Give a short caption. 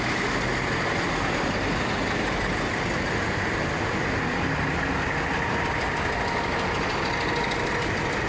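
A procession of Porsche Diesel tractors driving past one after another, their air-cooled diesel engines running steadily.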